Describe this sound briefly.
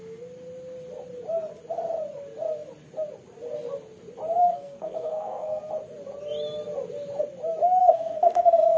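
A female derkuku dove cooing over and over, a run of low, rolling coos following one another without a break, in the three-beat 'kuk 3' pattern prized by keepers.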